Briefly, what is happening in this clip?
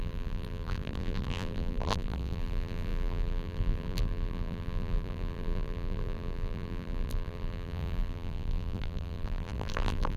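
Clicks and taps from an upright vacuum cleaner's foot-pedal power switch being pressed over a steady low rumble. The vacuum motor does not start, because the 400 W car power inverter cannot run it.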